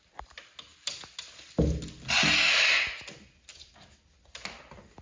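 Parrots moving about on a windowsill and hanging toy: scattered light taps and knocks, with one loud, harsh noisy burst lasting about a second, about one and a half seconds in.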